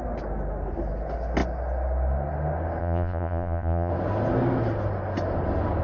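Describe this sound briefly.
Carburetted car engine heard from inside the cabin, running with the choke pulled, its revs rising and falling a few times. It is running roughly on suspect 80-octane petrol: it tends to stall, and the valves knock, which the driver blames on the fuel.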